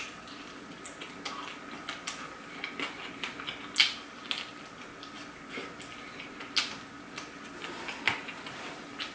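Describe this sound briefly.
Close-up eating sounds: irregular soft clicks and crackles of chewing and of fingers picking food apart, over a faint steady hum.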